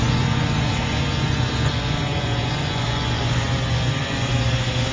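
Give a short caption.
Chainsaw engine running steadily while cutting thick lake ice, its pitch wavering up and down.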